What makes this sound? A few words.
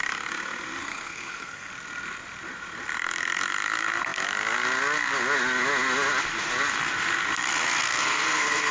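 engine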